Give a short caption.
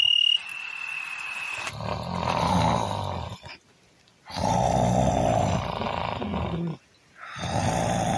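A person snoring in a run of long, rough breaths with short pauses between them.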